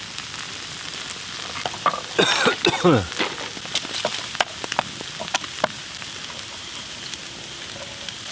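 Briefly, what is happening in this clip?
Diced red onion frying in a cast-iron skillet over campfire coals: a steady high sizzling hiss that slowly grows a little louder. Scattered sharp clicks and taps sound over it.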